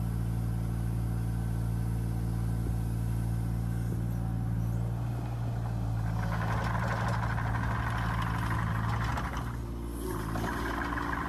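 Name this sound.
mini excavator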